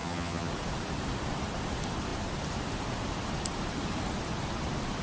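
Wood campfire burning: a steady hiss with a couple of faint crackles.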